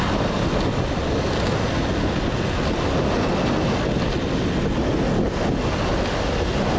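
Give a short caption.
Wind rushing over the microphone of a helmet-mounted camera as a motorcycle is ridden along at road speed, with the bike's engine running steadily underneath.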